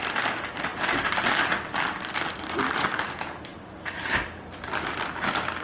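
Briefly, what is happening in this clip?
Thin plastic bag and disposable plastic gloves crinkling and rustling as ground meat is squeezed out of the bag by hand.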